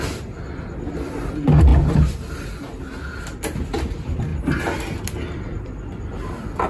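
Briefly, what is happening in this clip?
Handling noise as a large 1/7-scale ARRMA Infraction RC truck is lifted and turned over on a wooden table: soft rustling and a few light knocks and clicks.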